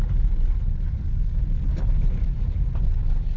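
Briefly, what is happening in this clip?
Car driving: a steady low rumble.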